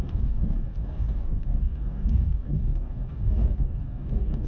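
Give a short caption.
Road and engine noise heard inside the cabin of a 2007 Dodge Charger driving in traffic: a steady low rumble, with a faint engine hum that rises and falls in pitch as the car speeds up and slows.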